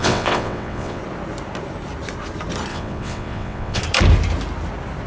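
A door being opened, with a few light clicks and knocks, then a single heavy thump about four seconds in.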